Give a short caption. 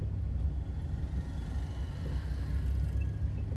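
Car running on the road, heard from inside the cabin as a steady low engine and tyre rumble.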